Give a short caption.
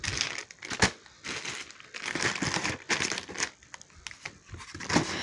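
Clear plastic bags and packaging crinkling and rustling as a hand rummages through a cardboard box of computer parts, in irregular bursts with a few sharp clicks.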